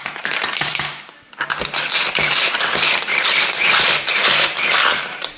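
Hand-pulled string food chopper whirring and clicking as its cord is yanked again and again, the blades spinning through garlic and ginger in the bowl. It comes in several quick pulls, with a short pause about a second in.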